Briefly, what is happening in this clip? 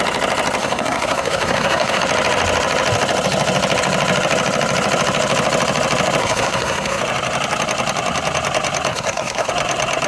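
1925 Bing toy steam engine running on live steam, its small cylinder and flywheel turning fast with an even, rapid chuffing and clatter.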